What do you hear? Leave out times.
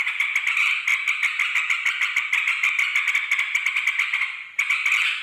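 Yellow-vented bulbul (trucuk) chattering noisily, a dense unbroken stream of rapid, buzzy notes.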